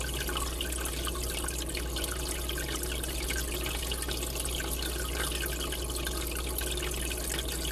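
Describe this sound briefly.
Aquarium water trickling steadily, with a steady low hum beneath it and a few faint ticks.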